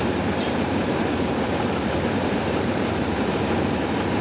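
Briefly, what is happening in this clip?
Alsthom AD24C diesel-electric locomotive with its engine running steadily at low power, a continuous heavy rumble.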